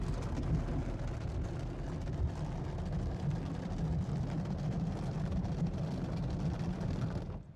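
Automatic car wash working over a car, heard from inside the cabin: a steady rush of water spray and machinery drumming on the body, with a heavy low rumble. It cuts off shortly before the end.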